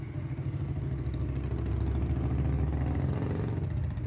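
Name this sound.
vehicle engine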